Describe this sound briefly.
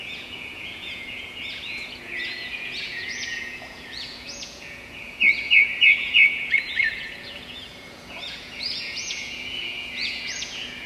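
Birds chirping and singing: a run of short high chirps.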